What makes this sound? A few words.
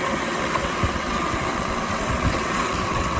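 bulldozer engine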